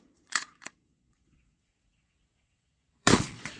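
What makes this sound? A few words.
rifle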